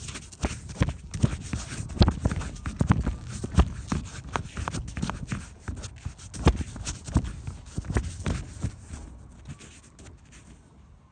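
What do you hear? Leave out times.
Close knocks, scrapes and low thumps against a phone's microphone as the phone lying face-up is bumped and rubbed, coming in irregular clusters.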